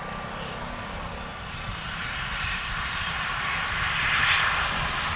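Twin-turboprop airliner's engines running at high power on the runway, growing steadily louder.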